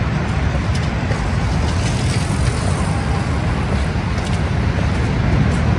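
Steady outdoor din of road traffic, with faint scattered ticks.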